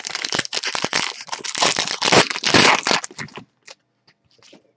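Foil wrapper of a trading-card pack being torn open and crinkled, a dense crackling for about three and a half seconds, then a few faint flicks as the cards are handled.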